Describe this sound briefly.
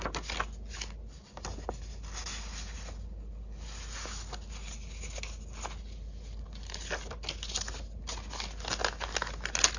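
Paper rustling and crinkling as handmade junk-journal cards and a translucent sheet are handled, slid and pulled from pockets.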